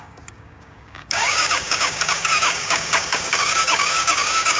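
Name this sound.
engine starter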